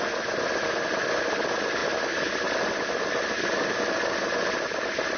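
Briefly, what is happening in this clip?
Yamaha V-Max 1200's V4 engine running steadily as the motorcycle cruises along a winding road, its pitch rising and falling only slightly, heard from the rider's chest.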